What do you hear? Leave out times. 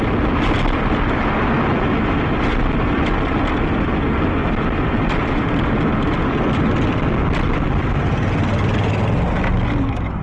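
Scooter on the move, heard through its own small mounted camera's microphone.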